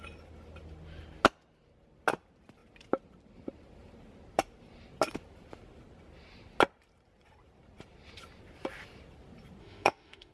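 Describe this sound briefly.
Hatchet chopping down a thin wooden pole stood on a chopping stump, trimming off knots and twigs.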